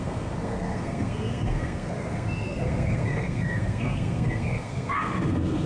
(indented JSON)
{
  "title": "koeln, evening atmosphere",
  "description": "recorded june 22nd, 2008, around 8 p. m.\nproject: \"hasenbrot - a private sound diary\"",
  "latitude": "50.97",
  "longitude": "6.94",
  "altitude": "50",
  "timezone": "GMT+1"
}